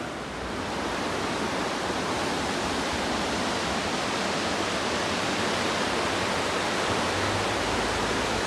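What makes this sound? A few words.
river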